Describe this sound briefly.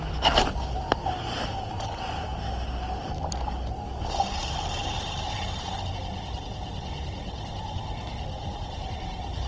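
Baitcasting reel being cranked to retrieve a lure, with wind on the microphone.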